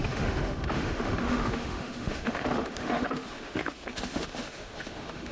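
Mountain bike riding fast down a rocky dirt trail: tyres rushing over dirt and stones, with frequent rattling knocks from the bike over the bumps. Wind buffets the microphone for the first couple of seconds, then eases.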